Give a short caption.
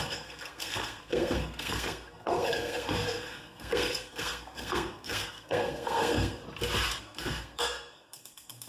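Flat metal spatula scraping and knocking against a large aluminium uruli while stirring fried sev through thickened sugar syrup until the sugar crystallises on it. The strokes are irregular.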